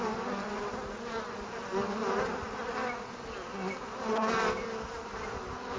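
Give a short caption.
Honeybees buzzing at the hive entrance: a steady hum of wings, with louder buzzes several times as single bees fly close past.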